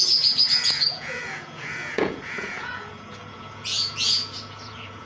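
A crow cawing four times in quick succession, with other small birds chirping higher up around it.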